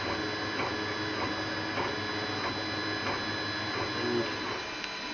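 JGaurora A5 3D printer printing: stepper motors whining in short, changing tones as the print head moves, over a steady hum. A sharp click comes near the end.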